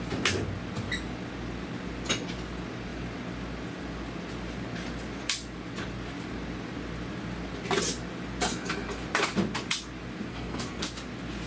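Scattered clanks and clicks of metal tools being picked up and handled, irregular and brief, over a steady low hum.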